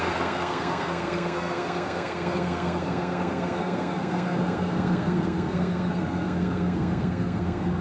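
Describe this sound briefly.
Kubota DC-105X combine harvester running under load as it cuts and threshes rice: a steady diesel engine drone with the whir of the threshing machinery.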